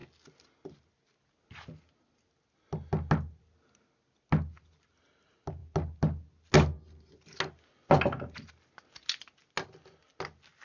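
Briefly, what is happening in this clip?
Rubber mallet striking a small neck knife to baton it through wood.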